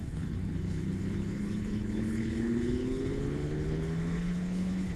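Yamaha R1's inline-four engine pulling under steady acceleration, its pitch rising slowly for about four seconds and then dropping off near the end, with wind rushing past the helmet microphone.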